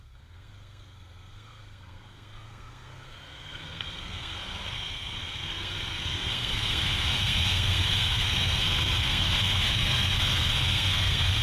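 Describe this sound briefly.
Motorcycle engine pulling away.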